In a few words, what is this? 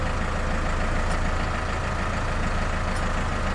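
tractor engine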